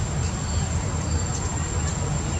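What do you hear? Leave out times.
Outdoor background ambience: a steady low rumble.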